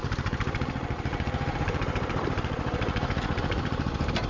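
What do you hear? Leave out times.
Mini bike's small engine running steadily as it tows sleds across a ridge of broken lake ice.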